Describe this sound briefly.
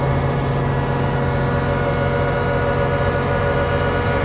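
John Deere 8R 370 tractor's diesel engine idling steadily, a hum made of several held tones with a higher whine over it.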